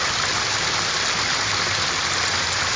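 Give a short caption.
Small waterfall splashing steadily as a thin stream of water pours over the stone ledge of an old canal lock into a rocky pool.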